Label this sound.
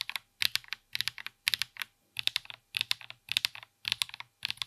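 mechanical keyboard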